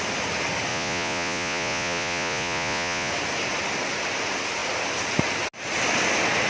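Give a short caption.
Steady rain falling on foliage, an even hiss.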